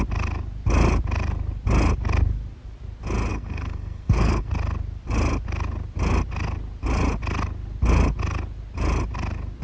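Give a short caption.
Siamese cat purring steadily and rhythmically.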